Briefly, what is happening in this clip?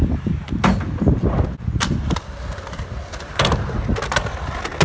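Skateboard rolling on a ramp and concrete: a steady low rumble of the wheels, broken by several sharp clacks of the board and trucks striking the surface.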